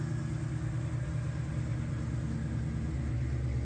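Whipple-supercharged Gen 3 Ford Coyote 5.0-litre V8 idling steadily with a low, even drone.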